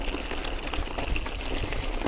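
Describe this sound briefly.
Bicycle rolling over a rough track: a steady crackle of tyres with many small clicks and rattles over a low rumble.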